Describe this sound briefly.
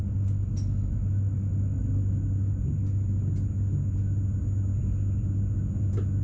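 Rhaetian Railway ABe 8/12 Allegra electric multiple unit running along the track: a steady low rumble and hum with a faint high whine held over it, and a few sharp clicks scattered through.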